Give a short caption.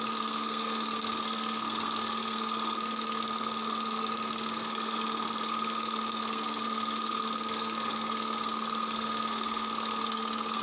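8mm film projector running: a steady motor hum with whirring noise, unchanging in pitch and level.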